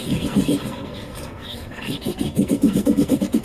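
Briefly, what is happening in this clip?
Felt-tip marker scribbling on paper on a tabletop.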